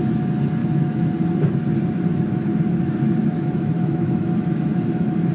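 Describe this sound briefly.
GE90 turbofan engines of a Boeing 777-300 heard inside the cabin, a loud, steady roar with a thin whine on top.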